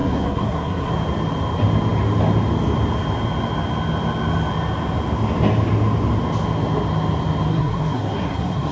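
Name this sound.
metro train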